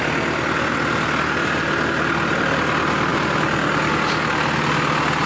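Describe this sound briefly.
Farm tractor engine running steadily under load as it pulls a ditcher blade through the soil.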